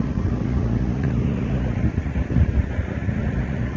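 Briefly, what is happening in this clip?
A motor running steadily, giving a constant low hum, with rumble and rustle on the microphone and a few light knocks.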